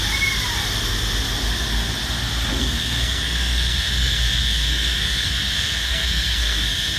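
Steady outdoor ambience: a continuous high-pitched insect chorus, with a low rumble underneath.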